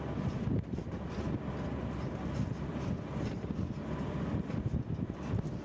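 Diesel locomotive 401Da-131 running along the track, heard from on board: a steady engine rumble with wheels clicking over the rails, and a brief hiss near the end.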